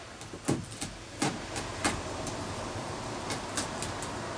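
Irregular sharp taps and scratches of a cat pawing and clawing at a sisal-rope scratching post and the string toy hanging from it, the loudest in the first two seconds, over a steady background hiss.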